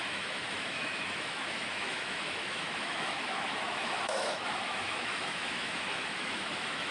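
Electric pedestal fan with clear plastic blades running, giving a steady whoosh of air. About halfway through there is a single sharp knock.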